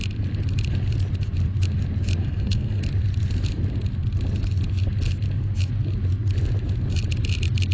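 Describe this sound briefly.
Steady wind rumble on the microphone of a bicycle-mounted camera, mixed with tyre noise on the road while riding.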